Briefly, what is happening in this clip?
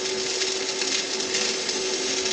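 Stick-welding arc from an inverter welder with a 6013 electrode, running a continuous bead on 14-gauge steel tube.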